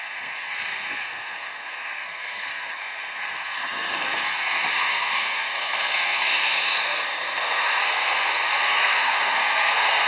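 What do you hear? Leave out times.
Road traffic on a dual carriageway.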